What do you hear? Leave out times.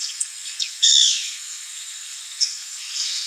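Wild birds calling in a yard: many short chirps.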